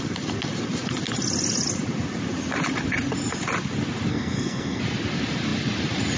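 A few sharp clicks and taps, with a cluster of them about halfway through, from gloved hands handling small black plastic nursery pots and soil while lifting out a seedling, over quiet outdoor ambience with faint high bird chirps.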